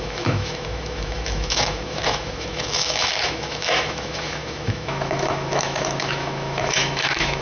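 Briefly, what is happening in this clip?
Hands handling a soft-bodied baby doll and its cloth sleepsuit: fabric rustling with scattered small clicks and taps.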